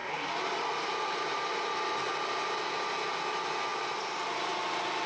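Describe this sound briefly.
Milling machine spindle driving a half-inch end mill down into metal to cut a counterbore, a steady cutting whine with several held tones.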